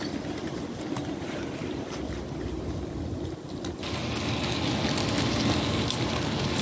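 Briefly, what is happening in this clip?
HO scale model freight train rolling along the track: a steady rumble of the running train with many light, quick clicks from the wheels on the rails.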